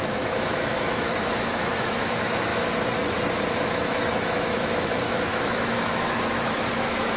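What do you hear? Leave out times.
Machinery of a panko bread crumb production line running: a steady, loud hum and hiss of motors and conveyors, with several steady tones held throughout.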